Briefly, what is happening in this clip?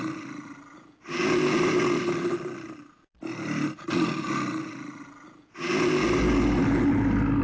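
Bear roaring.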